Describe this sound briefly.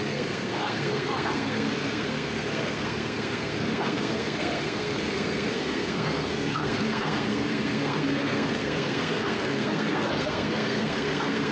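Backhoe loader's diesel engine running steadily.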